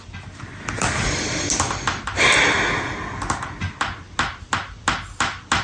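Tarot cards rustling as they are handled, with a sharp click about half a second in. Then long acrylic fingernails tap on the cards and wooden table in a faint, even series of clicks, about three a second.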